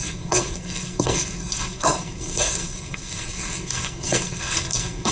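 A metal spoon stirs grated raw potato in a stainless steel bowl. About seven sharp clinks sound at uneven intervals as the spoon strikes the side of the bowl.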